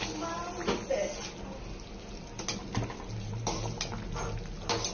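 Thick rajma and potato curry simmering in a steel pot: scattered soft pops and plops of bubbles bursting in the gravy, over a faint steady low hum.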